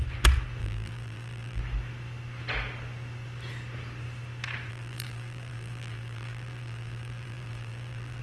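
A sharp knock about half a second in, then a few scattered soft knocks and brief rustles, over a steady low hum in a hall.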